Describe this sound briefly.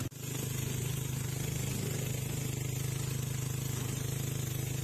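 An engine running steadily at an even speed.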